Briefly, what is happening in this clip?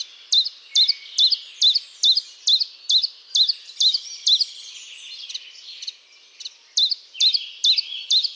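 A small songbird singing.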